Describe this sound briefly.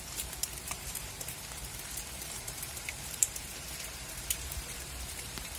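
Rain falling on a garden: a steady high hiss with many sharp, irregular drop ticks from individual drops and drips.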